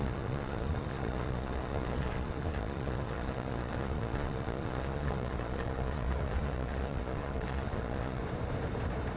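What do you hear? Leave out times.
Walt Disney World monorail train running along its concrete beam, heard from inside the front cab: a steady rumble with a faint high whine.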